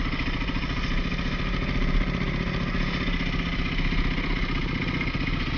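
Yamaha WR450F's single-cylinder four-stroke engine running at low revs with a steady, even beat, with no revving up or down.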